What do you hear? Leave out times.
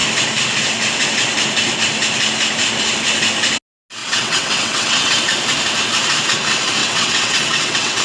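Small DC motor spinning the rotating arm of an Arduino LED persistence-of-vision display: a steady whirring hiss with a faint low hum.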